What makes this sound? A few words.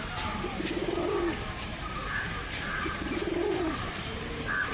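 pigeon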